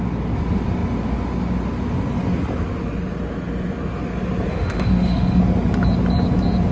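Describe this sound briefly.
Friedrich window air conditioner running with a steady fan and compressor hum.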